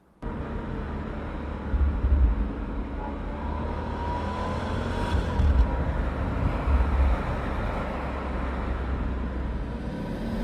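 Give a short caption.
Audi A8 saloon driving on a road.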